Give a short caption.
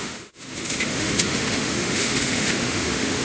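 Waterfall rushing.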